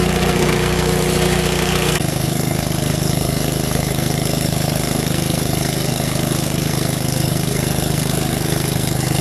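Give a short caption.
The 500 cc engine of a large-capacity water pump running steadily.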